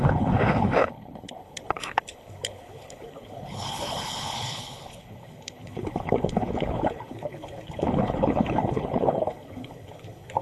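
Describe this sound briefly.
Scuba regulator breathing heard underwater.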